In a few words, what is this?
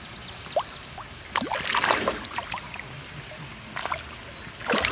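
fish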